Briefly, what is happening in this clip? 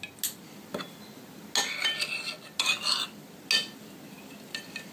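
Metal spoon clinking and scraping against a ceramic bowl while stirring a wet herb-and-olive-oil mixture, in irregular clinks.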